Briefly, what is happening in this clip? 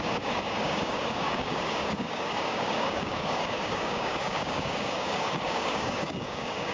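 Passenger train cars rolling away along the rails, a steady noise without distinct clicks.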